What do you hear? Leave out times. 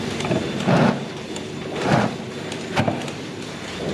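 Milking parlour machinery running with a steady hiss and hum.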